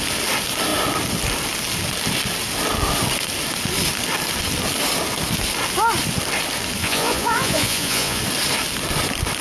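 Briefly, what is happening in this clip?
Footsteps crunching and shuffling through deep fresh snow, a steady crackly texture.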